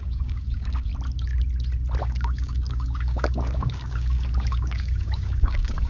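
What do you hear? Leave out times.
Many catfish thrashing in shallow, muddy paddy water, making a steady run of small splashes and trickling sounds over a low rumble.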